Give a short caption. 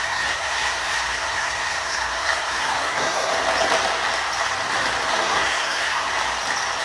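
Several small battery-powered toy trains running on plastic track: a steady whir of little electric motors and wheels, with a few light clicks and knocks.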